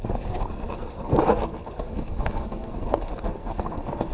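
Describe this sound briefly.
Canyon Nerve mountain bike ridden over rough trail.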